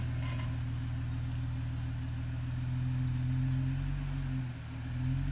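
Jeep Wrangler Rubicon's V6 engine pulling at low revs as the Jeep crawls over a rock ledge. The engine note rises slightly about three seconds in, dips briefly near the end, then picks up again.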